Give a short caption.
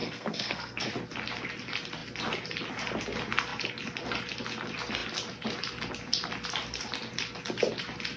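Three-week-old French bulldog puppies licking and lapping soft food off rubber lick mats: a faint, constant patter of small wet smacks and clicks.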